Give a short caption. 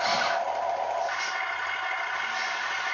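Electric-driven hydraulic pump of a Huina 580 RC excavator whining steadily as the boom and bucket are worked.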